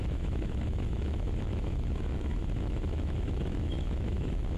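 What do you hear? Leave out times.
Boeing 787-8 Dreamliner's Rolls-Royce Trent 1000 turbofan engines at takeoff thrust, heard from inside the cabin during the takeoff roll: a loud, steady rumble, heaviest in the bass.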